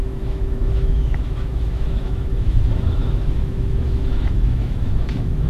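Low, uneven rumble of a handheld camcorder being carried while walking through an empty carpeted house, with a few faint clicks and a steady faint hum underneath.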